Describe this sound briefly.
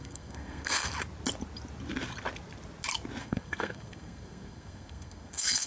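Close-up eating sounds of instant ramen noodles: chewing, with short slurps as strands of noodles are sucked off a fork.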